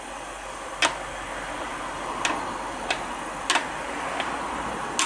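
Aluminium step clamps set down on an aluminium T-slot machine table: about six sharp clicks at irregular intervals, the loudest near the end with a brief metallic ring, over a faint steady hiss.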